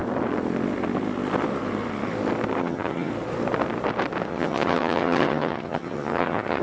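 BMW R 1200 GS Adventure's boxer-twin engine running hard on rough gravel, with wind rushing over the microphone and frequent short knocks and rattles from the bike bouncing over stones.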